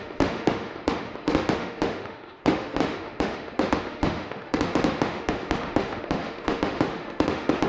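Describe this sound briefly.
Aerial fireworks display.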